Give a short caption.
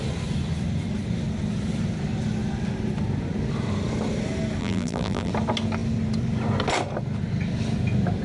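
Engine running steadily as a low drone.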